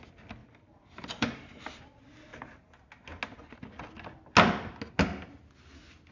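Plastic body panels of an electric scooter's front fairing being handled and pried at, giving scattered light clicks and hollow knocks, with two sharper knocks about four and five seconds in.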